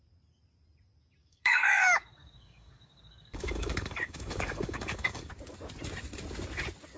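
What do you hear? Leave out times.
Red junglefowl rooster crowing: a short crow.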